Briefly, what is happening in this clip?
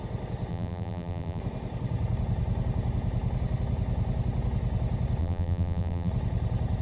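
A vehicle's engine and road noise running steadily with a heavy low rumble while climbing a mountain road.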